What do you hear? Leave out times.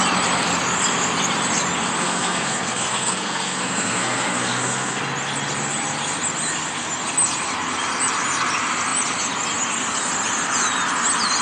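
A large flock of songbirds perched in trees calling all at once, a dense unbroken din of many overlapping short calls.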